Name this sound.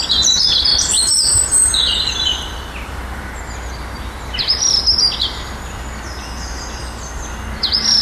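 songbird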